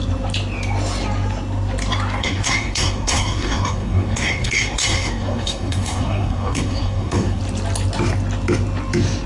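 A person eating instant ramen noodles from a bowl: short slurps and mouth sounds with light clicks of a utensil against the bowl, coming in scattered bursts that are thickest between about one and a half and four and a half seconds in.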